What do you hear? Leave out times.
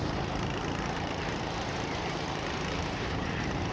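Racing kart engine running hard at race pace, its note rising and falling.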